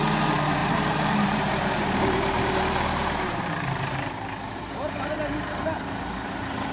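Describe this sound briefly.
Case 770 backhoe loader's diesel engine running under load while it loads soil, revving up and down with the work.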